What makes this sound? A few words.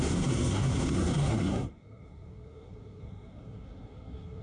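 balloon burner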